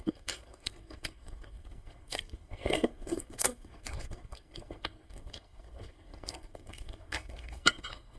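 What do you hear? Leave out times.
Close-miked chewing of beef tendon meatballs (bakso urat) and noodles in soup, with wet mouth clicks and smacks all through, and a few louder, fuller mouthfuls.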